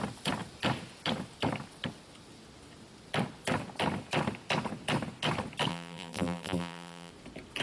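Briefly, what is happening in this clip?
A hammer tapping on staples in a sheet of OSB to straighten them for pulling.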